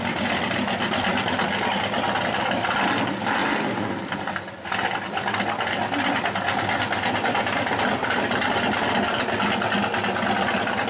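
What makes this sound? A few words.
car engine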